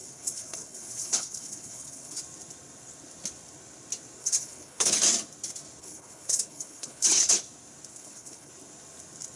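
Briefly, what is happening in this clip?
Kitchen clatter.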